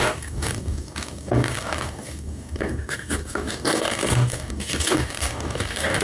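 The packaging of a Samsung Galaxy Note 10 box being torn and pulled open by hand: irregular tearing and crinkling with scattered small clicks, busiest in the second half.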